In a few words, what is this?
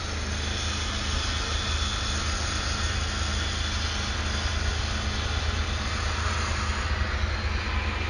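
background noise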